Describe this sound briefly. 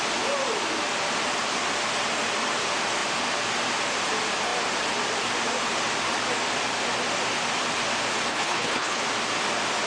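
Loud, steady rushing noise of the gyrotron vault's fans and cooling equipment, even and unbroken.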